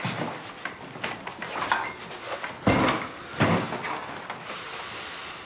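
Clatter and knocks of objects being handled and set down, with two louder knocks about two and a half and three and a half seconds in.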